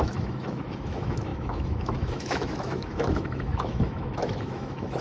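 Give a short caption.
A small boat's outboard engine idling steadily. Wind buffets the microphone, and there are scattered knocks as a rope is hauled in over the boat's side.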